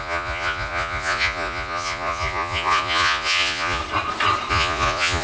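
American Bulldog panting softly in quick, even breaths, out of breath from playing, with scattered small clicks.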